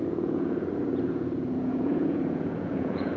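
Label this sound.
aircraft engine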